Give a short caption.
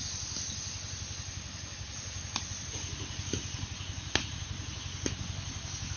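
Green bamboo tubes roasting on an open wood fire.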